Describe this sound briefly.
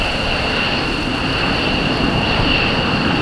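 F-15J Eagle fighter jets' engines running: a steady high whine over a low rumble.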